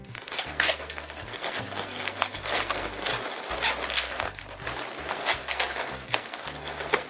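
Latex modelling balloons being twisted into pinch twists and handled: dense rubbing with scattered sharp clicks.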